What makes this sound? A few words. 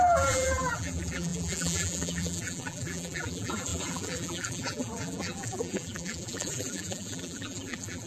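rooster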